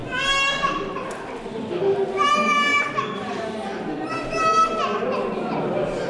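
A baby crying in three short, high wails about a second apart, over the murmur of a crowd talking.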